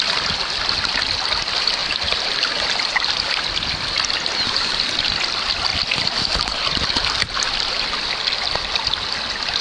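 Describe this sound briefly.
Shallow river water running and trickling steadily, with a few brief low thumps from handling close to the water.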